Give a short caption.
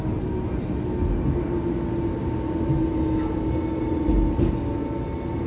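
Cabin sound of an EMU700-series electric commuter train running: a steady electric whine from the traction equipment over the rumble of the wheels on the track, as the train nears a station.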